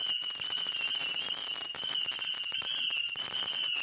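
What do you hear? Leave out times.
A 750-shot firework barrage firing shot after shot without a break: a steady, wavering whistle with many rapid pops and crackles over it.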